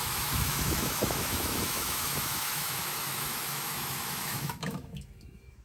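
Electric rotary floor scrubber running on a wet, foaming rug: a steady motor hum under a loud, wet scrubbing hiss as the brush churns the shampoo. It cuts off suddenly about four and a half seconds in.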